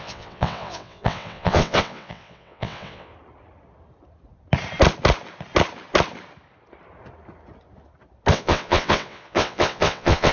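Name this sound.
pistol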